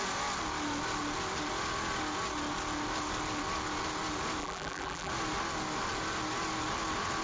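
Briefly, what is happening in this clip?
Off-road race vehicle's engine heard loud from inside the cockpit while driving, over heavy road and wind noise.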